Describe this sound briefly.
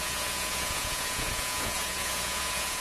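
Steady loud hiss of audio line noise, with a low electrical hum and a thin steady high tone underneath.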